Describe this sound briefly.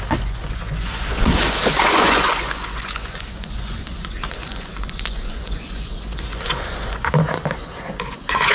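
A steady high-pitched insect drone.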